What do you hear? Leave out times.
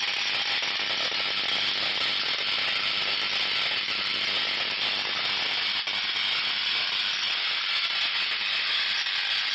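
Tesla coil firing: sparks streaming off its spherical top load make a loud, steady buzzing crackle over a steady low hum.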